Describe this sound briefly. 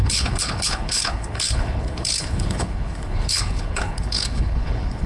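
Hand socket ratchet clicking in short, uneven runs of strokes as a fitting is tightened into the underside of a fuel tank.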